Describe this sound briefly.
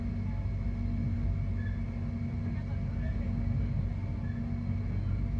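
Cabin sound of an electric airport rail link train running along the line.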